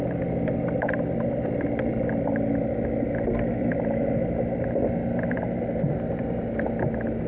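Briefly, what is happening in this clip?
A boat engine hums steadily under scattered clicks and knocks of fishing gear being handled in a small boat.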